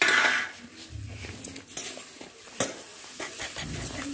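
A short animal sound, loudest about a quarter of a second in, followed by scattered light clicks of a utensil stirring in a metal wok.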